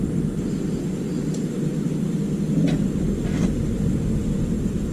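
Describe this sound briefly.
Steady low droning rumble.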